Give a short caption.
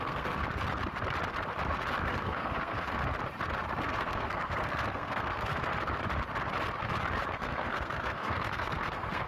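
Steady noise of an express train's coaches passing close by on the next track, mixed with the running noise of the train being ridden, heard from its open doorway. Heavy wind buffets the microphone throughout.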